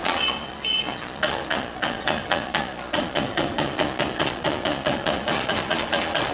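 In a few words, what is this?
hydraulic breaker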